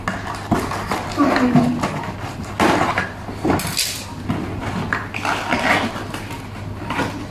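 Light handling noise: a kitchen knife tapping and scraping on a small cardboard box as it is cut open, with scattered clicks and one sharp click about two and a half seconds in.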